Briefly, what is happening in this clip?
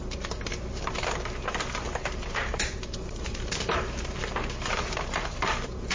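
Blocks of gym chalk being crushed, giving irregular crisp crunches and crumbling.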